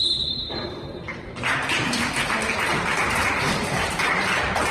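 A referee's whistle gives one long blast, then clapping breaks out about a second and a half later and carries on as applause.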